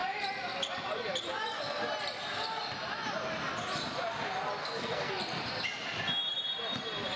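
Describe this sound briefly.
Indoor basketball game: a basketball dribbling and bouncing on a hardwood gym floor over a steady hubbub of many voices from players and spectators, echoing in a large hall. Brief high squeaks, typical of sneakers on the court, come several times.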